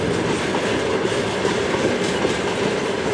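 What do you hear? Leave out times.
Train wheels running on the rails, a steady loud rumble with a rapid clickety-clack over the rail joints.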